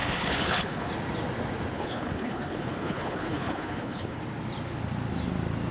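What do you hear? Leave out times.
Road traffic noise.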